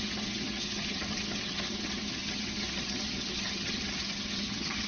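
Pork fillet pieces frying in oil in a skillet, sizzling steadily, with sliced white onion and green onions just tipped in among them.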